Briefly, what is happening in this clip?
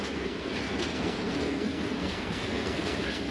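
Long freight train of hopper wagons rolling past close by: a steady, loud rumble of steel wheels running on the track.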